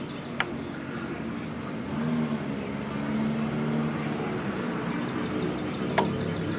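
Insects chirping in fast repeated trills over a low steady hum, with two light clicks from small carburetor parts being handled, about half a second in and again near the end.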